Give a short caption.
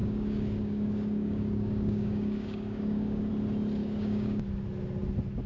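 Pump boat (bangka) engine running steadily at cruising speed with a loud, even drone.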